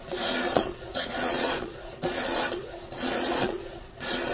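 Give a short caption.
A water-soaked whetstone on the guide rod of a fixed-angle knife sharpener is pushed back and forth along a kitchen knife's blade.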